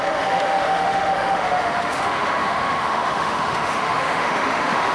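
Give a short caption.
Model freight train of covered hopper cars rolling past, a steady noise of metal wheels running on the rails, with a faint steady tone beneath it.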